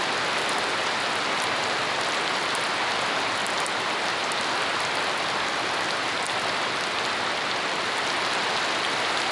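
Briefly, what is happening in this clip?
Steady rain falling on wet pavement and shallow puddles: an even hiss of many drops, with the small ticks of single splashes over it.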